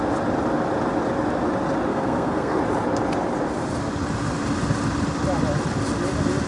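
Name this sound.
motor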